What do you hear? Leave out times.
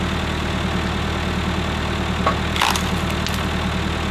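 Tractor engine idling steadily while it drives a hydraulic log splitter.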